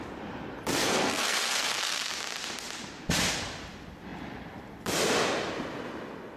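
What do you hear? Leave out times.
Consumer aerial fireworks bursting overhead.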